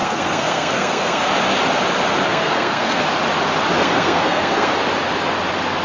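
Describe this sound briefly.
Ocean surf breaking and washing in among rocks and seaweed, swelling and easing as each wave comes in and drains back.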